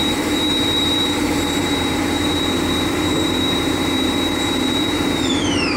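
Macpower Vibrant 500 CNC vertical machining centre running, with a steady high-pitched whine over a low hum and hiss. Near the end the whine glides down in pitch as the spindle winds down.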